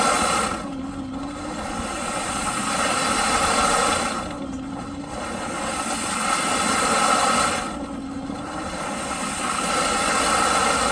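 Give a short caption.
Eureka PowerSpeed vacuum cleaner's motor running.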